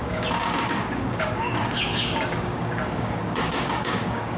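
Hand screwdriver driving a wood screw into the plastic motor housing to clamp down a bridge rectifier and its aluminium heat sink: short squeaks of the screw turning in the plastic, with scattered clicks and two sharper clicks a little past the middle.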